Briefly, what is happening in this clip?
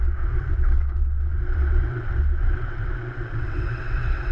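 Metro train running through a tunnel: a steady deep rumble with a constant motor whine on top.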